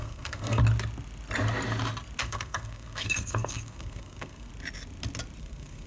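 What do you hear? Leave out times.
Small metal and glass parts of a Rolleiflex Standard twin-lens reflex camera being handled during disassembly: scattered sharp clicks and light clinks as the viewfinder hood and glass focusing screen are lifted off.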